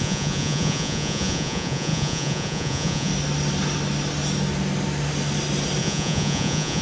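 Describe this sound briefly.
Welding arc running steadily as a bead is pushed along a steel joint: a continuous hiss over a strong low hum.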